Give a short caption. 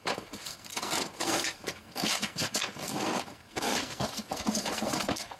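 Cardboard shipping box being unpacked by hand: packing tape pulled off the top and the cardboard flaps scraped and folded open, giving irregular rustling, tearing and crackling with a few sharp clicks.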